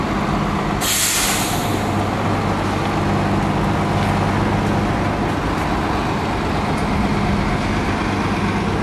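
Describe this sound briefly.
Transit buses running at a bus loading area, their diesel engines droning steadily.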